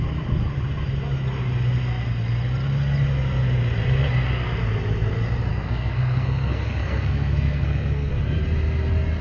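Sport motorcycle engine running at low to moderate revs as the bike rides past, its note shifting lower in the second half.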